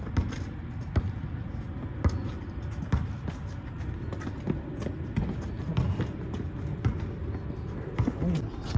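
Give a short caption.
Basketball bouncing on an outdoor asphalt court: a series of sharp, separate thuds at irregular gaps as the ball is dribbled and comes off rebounds.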